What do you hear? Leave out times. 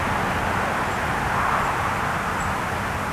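Steady outdoor background hiss.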